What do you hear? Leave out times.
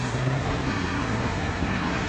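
Steady rumble and hiss of road traffic, with no distinct events.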